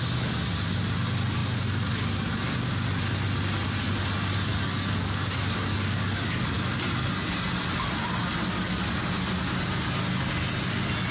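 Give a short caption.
Freight train cars rolling past close by, a steady low rumble of steel wheels on the rails that keeps on without a break.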